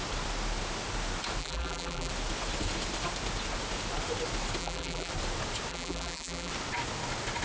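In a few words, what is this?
engine parts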